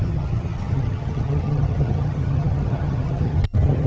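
Steady low rumble of a bus's engine and running noise heard inside its cabin, with no speech; it drops out for an instant near the end.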